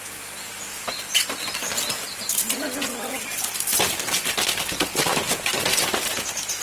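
Rustling and scuffling of a fabric-and-mesh pop-up pet playpen as kittens scramble about inside it: a flurry of quick scratchy rustles that grows busier in the second half.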